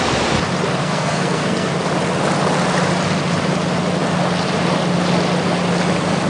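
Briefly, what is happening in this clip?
Outboard-powered boats running fast across open water: a steady low engine drone that rises and falls in pitch a couple of times, over the rush of spray and wake and wind on the microphone.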